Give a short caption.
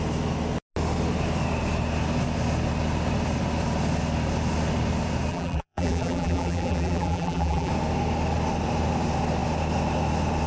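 Light single-engine airplane's piston engine and propeller droning steadily, heard from inside the cockpit.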